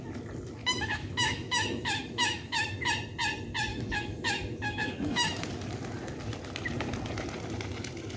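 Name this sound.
coot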